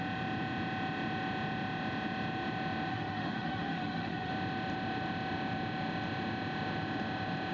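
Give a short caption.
Cabin noise of a Boeing 777-300ER climbing after takeoff, heard from a window seat beside its GE90-115B engine. A steady rush of engine and airflow noise carries a steady whine from the engine on top.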